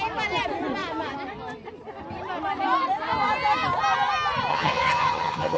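Several voices talking and calling over one another close by, growing louder about halfway through.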